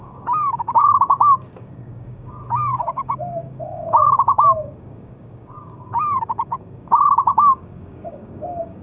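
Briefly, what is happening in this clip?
Zebra dove (perkutut) cooing.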